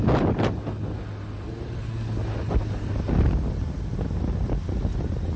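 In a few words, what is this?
motorcycle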